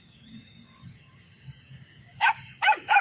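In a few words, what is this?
dog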